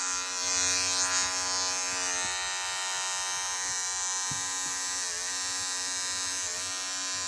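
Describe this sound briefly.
Electric hair clipper buzzing steadily while cutting hair, somewhat loud, its pitch dipping briefly a few times.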